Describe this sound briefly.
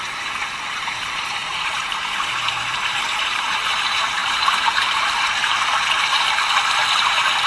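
Recorded running-water sound, like a flowing stream, played by a nature-sounds app on a phone.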